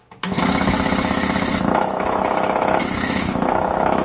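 An ABAC B2800 air compressor pump starts about half a second in and runs with a fast, steady mechanical rhythm, twice turning briefly louder and hissier. Since its reassembly it draws air in at its outlet instead of blowing it out, working as a vacuum pump, which the owner puts down to wrongly mounted valve plates.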